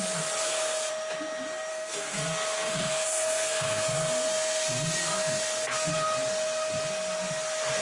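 Vacuum cleaner running steadily, its motor giving one constant hum over a hiss.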